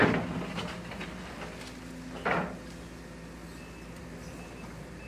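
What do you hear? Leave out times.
Link-Belt 250 X4 tracked excavator's diesel engine running with a steady hum, broken by three loud crashes of its steel bucket striking and scraping rubble.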